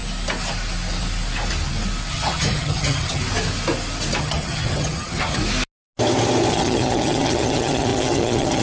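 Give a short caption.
Tape-winding machine spooling white tape onto plastic spools, running with a steady hum and irregular light clicks.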